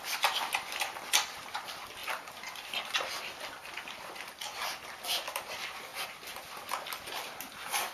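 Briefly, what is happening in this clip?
A litter of five-week-old Rhodesian Ridgeback puppies eating together from one bowl: a dense, irregular run of short smacking and clicking sounds from many mouths and paws.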